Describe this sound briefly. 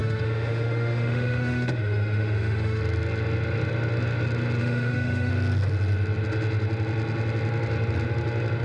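Rally car's engine at racing speed, heard from inside the cabin, revs climbing and dropping back again and again as it is driven hard through the stage.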